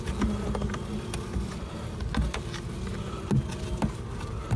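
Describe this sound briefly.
Honey bees buzzing steadily around an exposed colony, with scattered sharp clicks and knocks of a serrated blade cutting comb away from the wooden boards.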